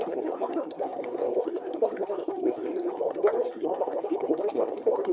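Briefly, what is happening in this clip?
Air bubbles rising and breaking in an aquarium: a steady, continuous bubbling made of many small pops.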